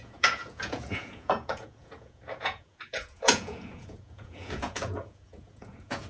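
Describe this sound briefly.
Scattered, irregular small clicks and knocks of metal parts being handled: a scooter's rear suspension pin being worked out and pushed back through the suspension arm from the other side.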